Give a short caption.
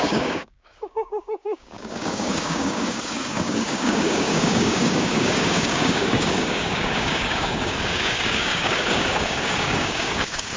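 Plastic sled sliding fast over packed snow, a steady rushing scrape with wind buffeting the microphone.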